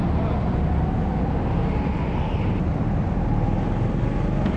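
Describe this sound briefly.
Go-kart driven around a track, heard from a camera mounted on the kart: a steady, loud low rumble of wind and vibration, with a faint whine that slides up and down.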